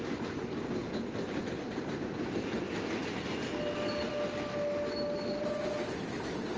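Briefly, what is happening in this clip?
New York City Subway L train running over an elevated steel structure.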